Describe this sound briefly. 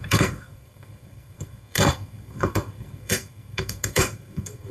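Irregular small metallic clicks and ticks of a hook pick working the pins of a pin-tumbler challenge lock, with a bent Allen key held in the keyway as the tension wrench. The clicks come unevenly, some sharp and loud, with quieter stretches in between.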